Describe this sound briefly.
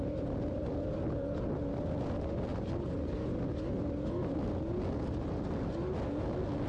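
Off-road vehicle engine running and revving, its pitch repeatedly rising and falling in quick sweeps.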